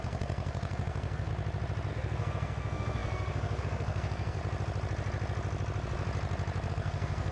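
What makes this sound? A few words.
tractor engine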